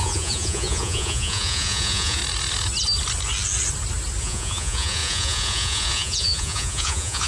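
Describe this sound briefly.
A nocturnal chorus at a waterhole: many short, high chirping calls scattered throughout.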